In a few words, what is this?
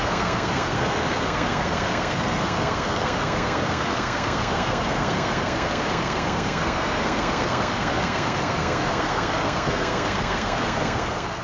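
rushing noise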